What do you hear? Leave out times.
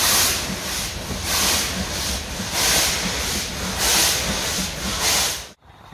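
Steam locomotive working hard, heard from a carriage behind it.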